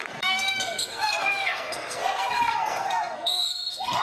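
Indoor basketball game sound: a ball bouncing on a hardwood court amid many short, sharp sneaker squeaks, with voices in the gym.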